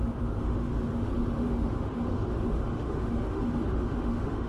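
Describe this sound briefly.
Car in slow city traffic heard from inside the cabin: a steady low engine and road rumble with a constant drone, and a few faint ticks.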